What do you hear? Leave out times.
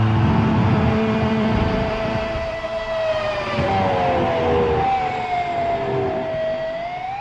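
Electric guitar feedback ringing out after the last chord of a live rock jam: long sustained tones that slide slowly downward.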